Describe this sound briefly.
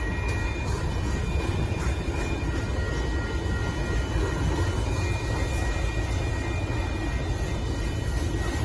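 Union Pacific covered hopper cars of a grain train rolling past at close range: a steady rumble of steel wheels on the rails. A thin, high wheel squeal comes and goes a few times.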